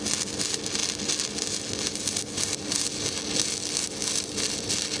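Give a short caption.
Pulsed stick-welding arc crackling steadily from a 3/32-inch 7018 electrode on an HTP Invertig 221 inverter, with the pulse set to 3 Hz, over a steady hum.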